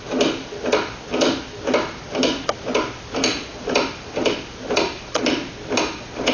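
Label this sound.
clock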